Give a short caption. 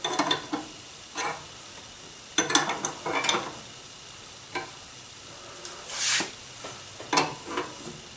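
Wrench clinking and scraping on a brake-line tube nut at the brass distribution block as the rear brake line is tightened: scattered, irregular metal clicks.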